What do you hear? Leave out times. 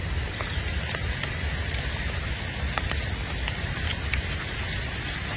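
Steady outdoor noise: an even hiss with a low rumble underneath and a few faint ticks scattered through it.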